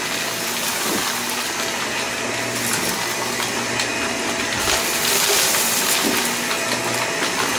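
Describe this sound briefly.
Hoover vacuum cleaner running steadily while picking up a test mess, with a few louder rushes of noise along the way.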